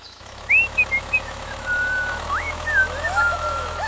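Steady low engine drone of a tractor, with a string of high chirping, whistle-like glides and held tones over it.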